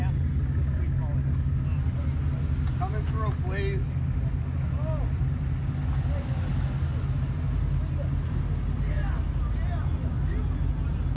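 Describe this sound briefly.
A car engine running steadily at low revs close by.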